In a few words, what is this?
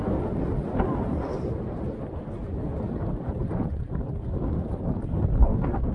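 wind noise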